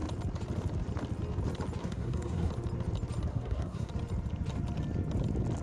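Wind buffeting a handheld phone's microphone, with rhythmic footsteps on a rough dirt road.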